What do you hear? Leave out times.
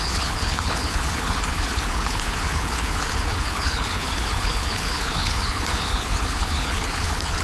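Steady rain falling on a corrugated roof and pouring off its edge, with scattered drops ticking through the even hiss.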